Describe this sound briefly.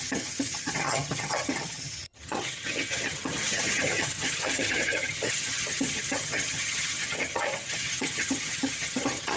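Chopped onions frying in oil in an aluminium kadai, sizzling steadily, while a metal spoon stirs and scrapes against the pan.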